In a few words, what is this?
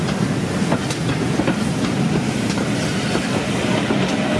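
steam train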